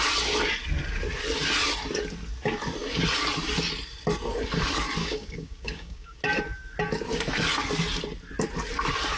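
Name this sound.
frying and stirring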